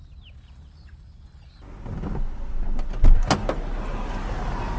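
A few faint, short falling bird chirps. About two seconds in, car noise starts up suddenly, with a very loud sharp knock and a second one just after, then steady car noise.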